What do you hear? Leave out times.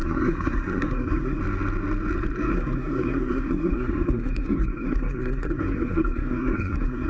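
Motorcycle engine running on the move, its pitch rising and falling with the throttle and stepping with gear changes.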